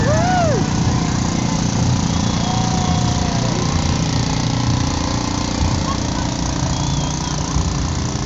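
A parade float's engine running loudly and steadily close by, a dense low rumbling drone, with a few voices calling out near the start.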